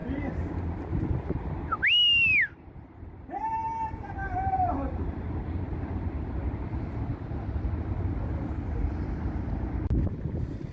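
A person gives one loud, sharp whistle about two seconds in, rising and then falling in pitch. This is followed by a lower call that holds and then falls away over about a second and a half, over a steady background of wind and outdoor noise.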